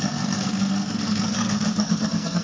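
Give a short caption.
Turbocharged Subaru EJ20 2.0-litre flat-four running steadily at low revs, with a thin high whine over the engine note.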